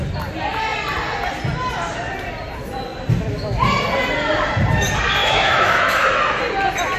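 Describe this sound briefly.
Girls' voices calling and chatting, echoing in a gymnasium, with a few scattered thuds of a volleyball bouncing on the hardwood floor between rallies.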